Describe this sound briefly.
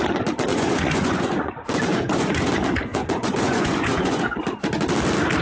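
A batteria alla bolognese fireworks barrage: a dense, rapid string of firecracker bangs and shell bursts running almost without a break, like machine-gun fire.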